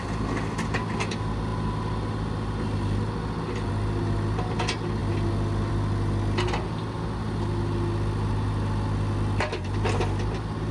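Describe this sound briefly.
Bobcat E32i mini excavator's diesel engine running steadily, with scattered sharp knocks.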